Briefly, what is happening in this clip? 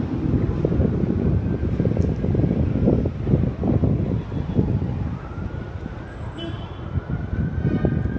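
City street traffic rumbling.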